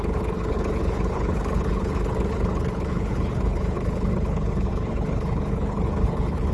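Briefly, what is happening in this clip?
Scania R410 truck tractor's six-cylinder diesel engine idling steadily, heard from inside the cab.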